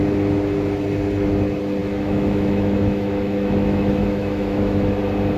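A steady mechanical hum with a low rumble and a few fixed droning tones.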